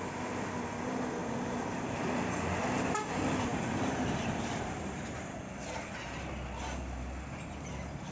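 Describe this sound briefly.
Diesel coach buses driving past one after another, engines running and accelerating, with road noise that swells and fades as each goes by.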